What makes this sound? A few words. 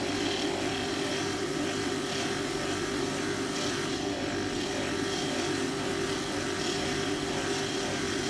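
grinder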